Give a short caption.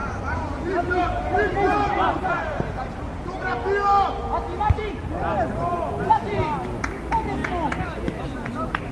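Footballers' voices shouting and calling to each other on the pitch during play, short unintelligible calls throughout, with a few sharp knocks mixed in.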